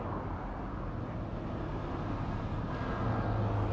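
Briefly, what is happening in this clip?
Road traffic.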